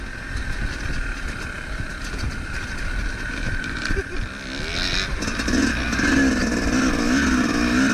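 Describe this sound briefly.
Dirt bike's engine running on the move, its revs rising and falling again and again with the throttle.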